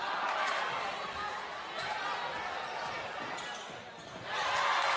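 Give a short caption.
Basketball game sound in a gym: a ball bouncing on hardwood under crowd noise and voices.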